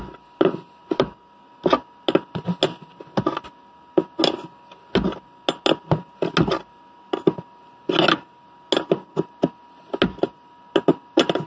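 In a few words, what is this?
wrench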